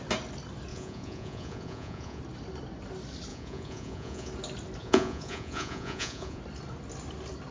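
Water dripping faintly from a kitchen faucet's pull-down spray head into a stainless steel sink while its aerator is cleaned for low water pressure. A few small sharp metal clicks come from the work on the spray head, the loudest about five seconds in.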